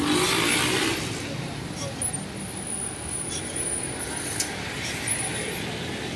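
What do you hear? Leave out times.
Busy night-market street ambience: a steady din of crowd voices mixed with road traffic and motorbikes.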